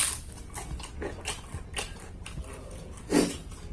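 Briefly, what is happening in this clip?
Close-miked eating sounds: a person chewing and smacking his lips, irregular wet clicks and smacks.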